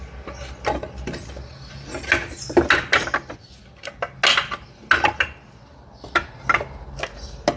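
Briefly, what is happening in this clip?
Pieces of firewood knocking against one another: irregular sharp wooden clicks and knocks coming in clusters.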